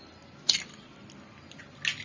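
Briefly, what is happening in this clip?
A hen's egg being cracked open over a bowl of raw chicken pieces.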